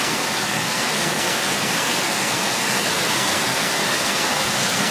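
Heavy rain pouring down in a downpour, a steady even rush of water with no break.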